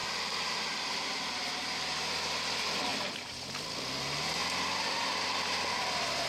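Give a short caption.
Steyr-Puch Pinzgauer 4x4 off-road truck's engine pulling at low speed up a rough dirt climb.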